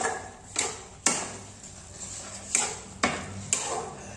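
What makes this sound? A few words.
spatula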